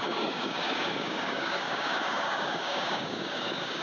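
Airbus A320neo's Pratt & Whitney PW1127G geared turbofan engines running at low taxi thrust as the airliner rolls onto the runway. A steady, even jet noise that does not rise in pitch.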